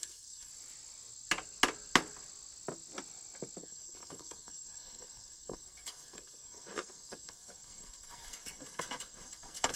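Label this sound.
plastic cover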